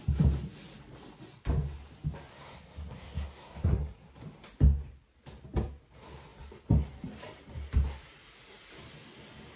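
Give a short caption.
Bathroom vanity cabinet being shoved and shuffled into place against the wall.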